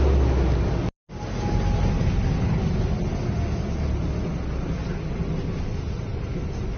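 Steady engine and road rumble inside a moving city bus. It cuts out completely for a moment just under a second in, then carries on.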